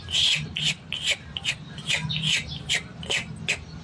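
Short scratchy rustles, about two or three a second, as a wire scalp massager is worked up and down over the hair close to the microphone.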